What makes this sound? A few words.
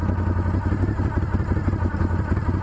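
motorcycle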